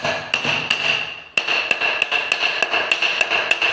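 Small hammer tapping a dry log section, a quick series of taps, about three a second after the first few. Each tap rings with a clear, high note, the sign that the wood is dry.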